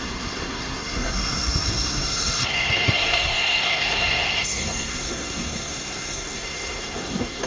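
Electric rooftop tent's lift motor running steadily as the tent rises, a mechanical hum with a high whine.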